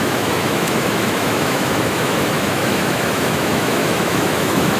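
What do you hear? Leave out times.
Rushing of a muddy mountain river swollen in flood, a steady, dense water noise.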